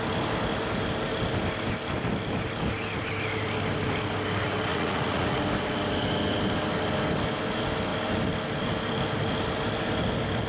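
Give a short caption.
2018 Triumph Street Triple RS's inline-three engine at a steady cruise with heavy wind rush; the engine note holds nearly constant, with only slight drifts in pitch.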